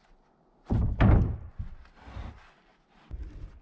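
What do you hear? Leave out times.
Sawn wooden boards being handled and dropped, giving sharp wooden knocks and clatter.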